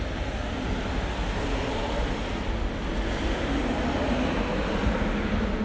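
Road traffic: a steady low rumble with a vehicle's engine hum that grows louder in the second half.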